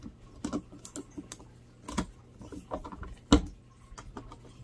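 Hand screwdriver driving screws into the plastic lid of a battery box: irregular small clicks and taps of the bit and screws, with one sharper click about three and a half seconds in.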